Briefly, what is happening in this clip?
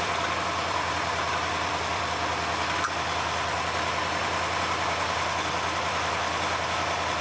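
Ford 292 Y-block V8 idling steadily.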